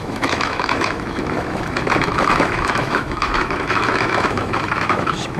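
Small plastic wheels of a toddler's ride-on toy rattling and clicking unevenly as it rolls over rough, cracked asphalt.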